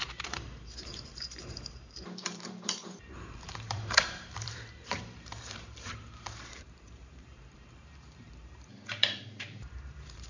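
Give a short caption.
Hands pressing and squishing slime loaded with foam beads, glitter and sequins, giving irregular crackles and clicks, with a few louder pops.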